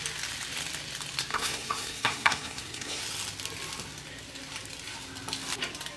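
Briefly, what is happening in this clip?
Beaten egg sizzling in a hot skillet as chopsticks stir and scramble it, with scattered light taps of the chopsticks and a wooden spatula against the pan.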